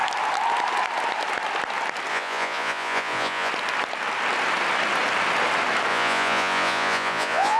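Arena audience applauding, a dense patter of clapping, with high-pitched cheers and screams from the crowd swelling in near the end.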